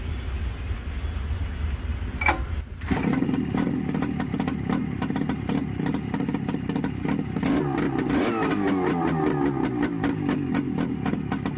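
Buran snowmobile's two-cylinder two-stroke engine on a test stand, started warm about three seconds in after a low rumble and a brief crank. It runs with its speed rising and falling around the middle as the carburettor is worked, and is shut off at the very end.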